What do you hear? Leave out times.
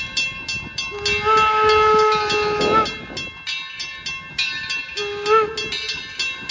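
Steam whistle of the 1873 Mason 0-6-4T locomotive Torch Lake blowing a chime-like chord in separate blasts.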